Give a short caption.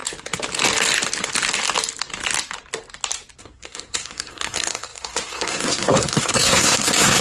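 Cellophane and plastic snack wrappers crinkling as they are handled.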